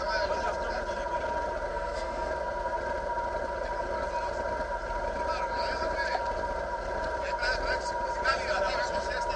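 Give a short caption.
Mitsubishi Lancer Evolution VII Group A rally car's turbocharged four-cylinder idling steadily at a standstill, heard from inside the cabin.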